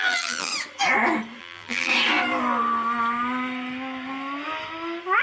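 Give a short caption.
Wordless playful vocal sounds: a few quick squeals.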